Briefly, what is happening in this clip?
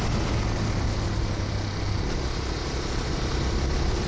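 Motorcycle engine running steadily at road speed, its drone stepping in pitch now and then.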